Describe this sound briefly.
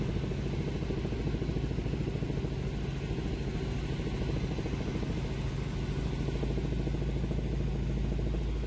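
Helicopter in flight heard from inside the cabin: a steady deep drone of engine and rotors.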